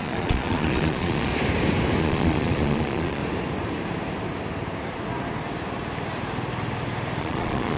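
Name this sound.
ocean waves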